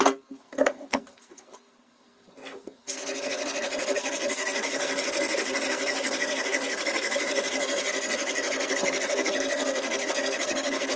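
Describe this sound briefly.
A diamond whetstone on the Ruixin Pro RX 008 guided sharpener's arm rasps steadily along a steak knife's edge.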